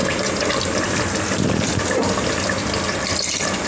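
Water poured in short splashes from a glass jar into curry in an aluminium pressure cooker.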